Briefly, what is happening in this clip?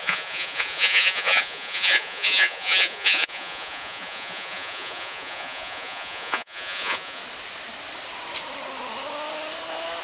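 Hand tools working wood: a quick run of hammer taps.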